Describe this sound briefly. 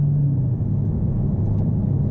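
Nissan 370Z's 3.7-litre V6 through a Greddy single RS exhaust and Motordyne ART test pipes, heard from inside the cabin.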